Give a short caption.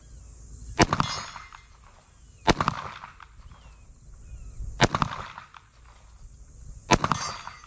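Slow, aimed handgun fire.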